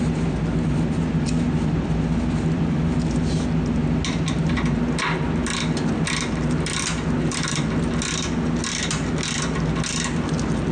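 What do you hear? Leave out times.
Small clicks and taps as a motorcycle's oil drain plug is threaded in by hand.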